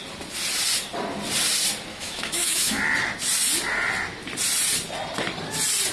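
Short-handled soft grass broom sweeping a concrete floor, a repeated brushing swish about once a second as it pushes loose debris along.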